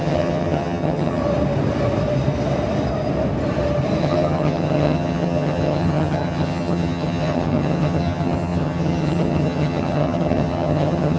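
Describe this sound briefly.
CTA 'L' rapid-transit train running on the track with steady rumbling wheel noise and squealing wheels: several high squeal tones come and go over the rumble.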